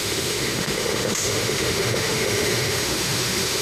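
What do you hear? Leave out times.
Steady hiss of steam forcing its way out of the vent opening in a mason jar on top of an ammo-box water tank: the copper coil's water is boiling, and because the hot-water inlet sits above the water line, steam rather than liquid water is reaching the tank.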